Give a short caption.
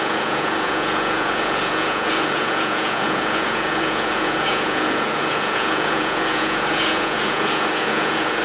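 Home-movie film projector running: a steady mechanical whir with a fine, rapid clatter of the film advancing, unbroken and even in level.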